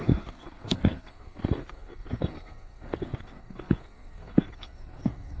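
Footsteps in deep snow: a person walking steadily through knee-deep fresh snow, about two steps a second.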